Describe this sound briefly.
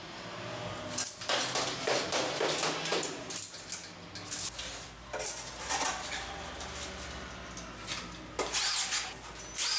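Cordless drill-driver driving screws through gypsum-board strips into the ceiling frame.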